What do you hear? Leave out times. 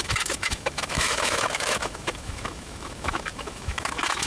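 Thin plastic blister-tray packaging being handled and pulled from a cardboard box.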